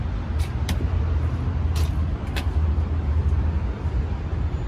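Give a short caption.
Mitsubishi Fuso FA truck's diesel engine idling with a steady low rumble.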